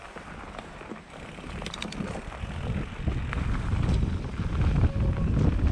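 Mountain bike descending a rough dirt trail: wind rushing over the camera's microphone and the rattle and rumble of the bike, growing louder about halfway through, with a few sharp clicks around one and a half seconds in.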